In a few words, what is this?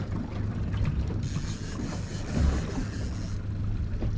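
boat motor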